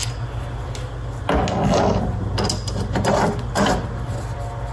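Short knocks and scrapes of metal tool-post parts being handled and fitted together by hand, the sharpest knock about one and a half seconds in, over a steady low hum.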